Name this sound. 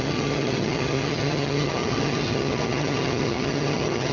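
mechanical drone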